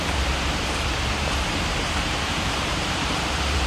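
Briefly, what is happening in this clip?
Steady rushing noise of a distant waterfall, with a low rumble underneath.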